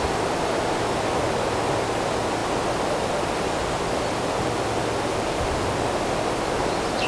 Barwiny, Ruiny - House ruins outside, far from village
13 October 2009, ~15:00